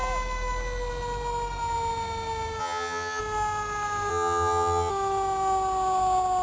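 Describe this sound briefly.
Fire engine siren. A few short rising whoops come first.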